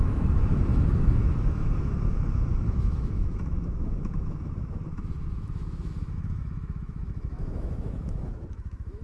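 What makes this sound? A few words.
motorcycle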